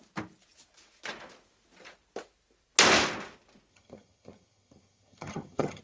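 A door slams shut about three seconds in, the loudest sound, among lighter knocks and thuds before and after it.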